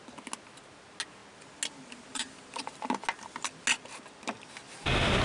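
Light clicks and knocks of a Vitamix blender's plastic container and other kitchen items being handled and set down on a counter. Near the end a steady noise starts suddenly.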